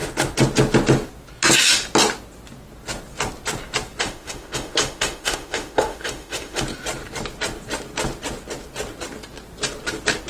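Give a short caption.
Knife blade rocking through minced garlic on a plastic cutting board.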